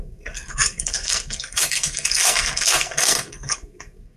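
Foil wrapper of a 2020 Donruss Elite football hobby pack crinkling as it is opened by hand: a quick run of crisp crackles, loudest from about one and a half to three and a half seconds in.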